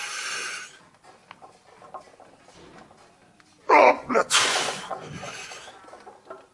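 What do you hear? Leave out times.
A powerlifter's strained breathing and grunting late in a heavy barbell back-squat set taken to failure.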